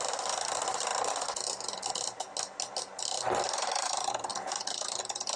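Electric hand mixer running, its twin beaters whipping cream and cream cheese into a mousse in a bowl, with rapid clicking and rattling as the beaters knock around the bowl.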